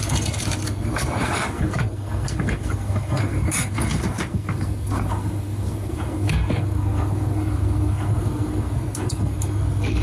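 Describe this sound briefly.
A toy truck being handled, with many sharp clicks and rattles over a low steady hum.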